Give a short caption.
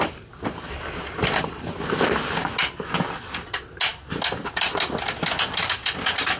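Irregular taps, clicks and rustling close to the microphone.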